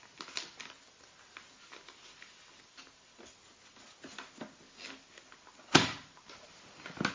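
A vacuum sealer and its plastic bag being handled and set up: scattered light clicks and rustles, then a sharp clack about five and a half seconds in and a smaller one just over a second later.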